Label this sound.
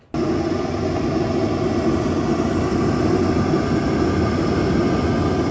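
camping stove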